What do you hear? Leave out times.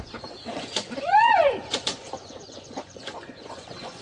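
Farmyard sounds.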